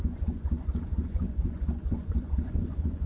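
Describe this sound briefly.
Motorboat engine running steadily under way, a low, fast, even throb.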